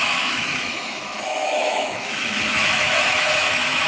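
Water softener control valve going into a manual regeneration, its drive motor and gears running with a steady noise that dips briefly about a second in and then picks up again.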